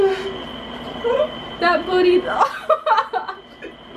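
People's voices: indistinct talking and light laughter, the words not clear.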